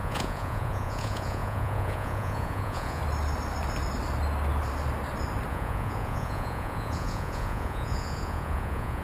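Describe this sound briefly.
Insects chirping in short high phrases that start and stop irregularly, over a steady background hiss.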